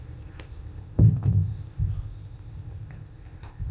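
Handling noise at the podium microphone: a short rustle and metallic clink about a second in, followed by a few low bumps.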